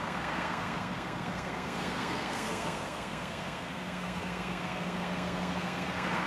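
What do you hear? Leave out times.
Heavy lorries' diesel engines running as a queue of tractor units idles and creeps along the road.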